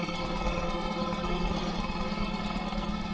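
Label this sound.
tram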